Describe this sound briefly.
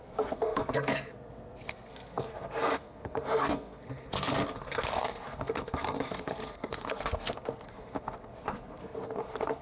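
Hands handling a cardboard hobby box and a foil trading-card pack: the foil crinkles and rustles in many short bursts as the pack is opened and the cards are pulled out, over a faint steady hum.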